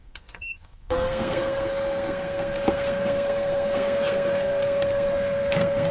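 A few small clicks, then a Hoover canister vacuum cleaner is switched on about a second in. Its motor spins up quickly and then runs steadily, a level whining tone over the rush of suction.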